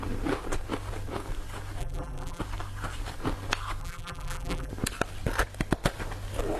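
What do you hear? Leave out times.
Frozen coloured ice being bitten and chewed, a dense crackling and crunching as the ice breaks in the mouth, over a steady low hum.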